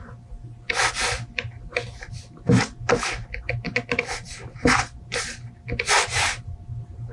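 Pentel correction pen's metal tip scratching and dabbing on drawing paper in short strokes, laying in white highlights, with a few sharp taps, the loudest about two and a half seconds in.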